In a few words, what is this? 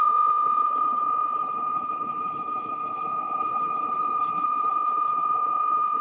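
CNC machine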